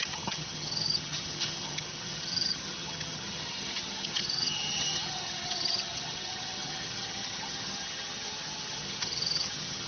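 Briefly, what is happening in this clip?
Steady high-pitched drone of insects.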